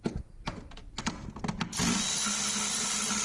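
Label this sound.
power tool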